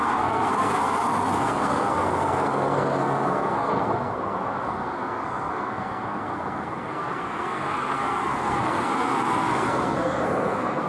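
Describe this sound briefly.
The four GEnx-2B engines of a Boeing 747-8 Intercontinental climbing out after takeoff, heard from the ground.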